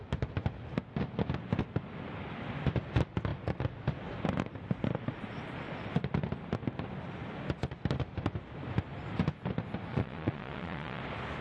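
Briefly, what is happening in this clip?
Fireworks display.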